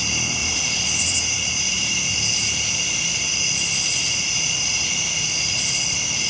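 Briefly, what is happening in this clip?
Night chorus of crickets and katydids (cha chas), a steady high trilling made of several insect songs at different pitches.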